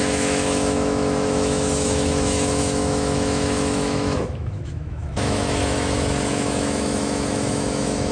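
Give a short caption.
Pressure washer running with a steady motor hum while its foam cannon sprays snow foam with a hiss.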